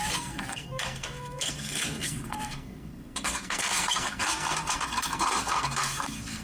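Thin metal chimney tubes clinking against each other, with short ringing tones. About three seconds in, a longer stretch of metal scraping and rattling begins as the pipe end is worked into the side hole of a tin-can stove.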